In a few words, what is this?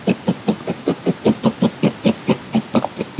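felting needle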